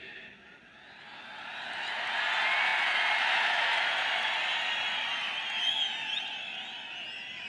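Large crowd cheering, swelling over about two seconds and then slowly dying down, with a few whistles and shouts through it.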